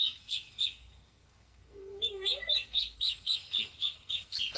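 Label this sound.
duckling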